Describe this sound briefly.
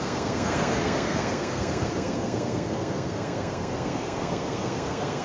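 Sea surf breaking and washing up a sandy beach.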